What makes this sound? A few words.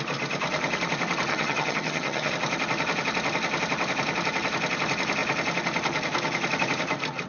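embroidery machine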